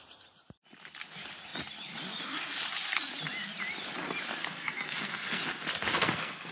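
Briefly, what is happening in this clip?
Outdoor ambience with birds chirping in repeated short trills, along with scattered knocks and rustles.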